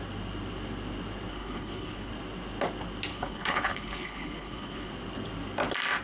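A few short, sharp clicks and light metallic taps from small fly-tying tools and hook hardware being handled at the vise as the thread is tied off and trimmed, over a steady low hum. There is one click about halfway in, a quick cluster a moment later, and a louder pair near the end.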